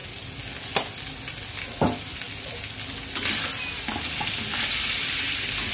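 Chicken, carrots and potatoes sizzling in a hot stainless steel wok as a spatula stirs and scrapes them, with two sharp clinks about a second apart in the first half. The sizzle grows louder about halfway through.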